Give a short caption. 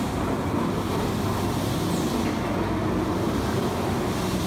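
Fertilizer blending and bagging line machinery running: a steady low hum of conveyors and motors, with scattered short clicks and knocks from the machines.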